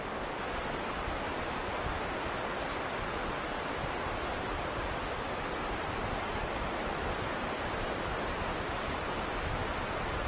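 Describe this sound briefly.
Steady rushing of running water, even and unbroken.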